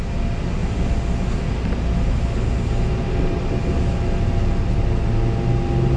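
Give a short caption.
Electric commuter train standing at a station with a steady rumble.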